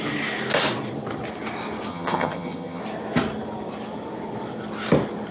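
A kitchen knife knocking on a wooden cutting board as thin slivers are trimmed off the bottoms of mushroom stems. One sharp knock comes about half a second in, followed by a few fainter taps.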